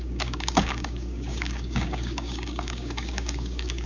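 Shredded kunafa (kataifi) pastry strands being pulled apart by gloved hands, giving an irregular run of soft crackling clicks and rustles.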